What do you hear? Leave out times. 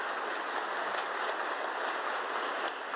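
Audience applauding.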